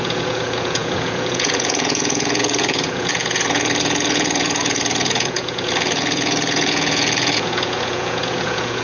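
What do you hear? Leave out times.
Wood lathe running steadily while a hand-held turning tool cuts a spinning redwood blank to round it. It makes a run of cuts early on.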